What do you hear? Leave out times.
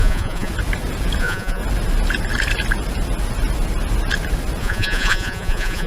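A diving mask being rinsed in creek water.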